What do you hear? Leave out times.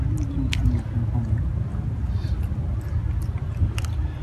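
Steady low rumble of outdoor ambience.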